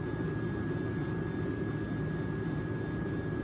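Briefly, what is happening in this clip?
Steady jet airliner cabin noise inside a Boeing 757-200 in flight: a deep, even rumble of engines and airflow, with a faint steady high tone above it.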